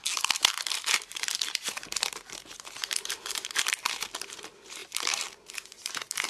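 Foil wrapper of a Magic: The Gathering booster pack crinkling and tearing as it is opened by hand: a dense run of crackles that eases off near the end.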